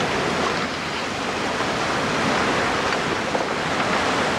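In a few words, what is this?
surf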